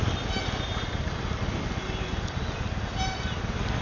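Harley-Davidson Sportster 883's air-cooled V-twin running at low speed as the bike creeps through slow traffic, with tyre and rain noise from the wet road.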